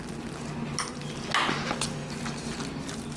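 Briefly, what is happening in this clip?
A spoon stirring moist minced chicken and vegetable filling in a glass bowl, with a few sharp clinks of the spoon against the glass.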